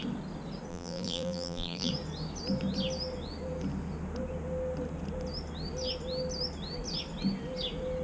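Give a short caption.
Small garden songbirds singing.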